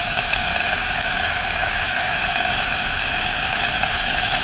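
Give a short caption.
Garlic shrimp sizzling and steaming in a covered pan with a little oil and water.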